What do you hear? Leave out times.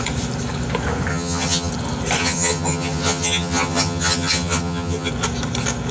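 Bossam (boiled pork with kimchi) being bitten and chewed close to the microphone.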